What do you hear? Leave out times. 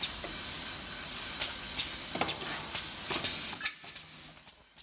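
Automatic elastic-band ultrasonic welding and cutting machine running through its repeating cycle.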